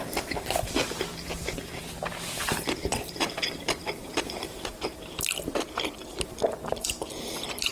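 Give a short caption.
Biting into a toasted double-meat Subway BMT sub layered with salt-and-vinegar kettle chips.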